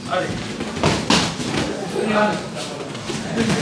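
Gloved punches landing in an MMA exchange: two sharp slaps about a third of a second apart, around a second in, the second the louder.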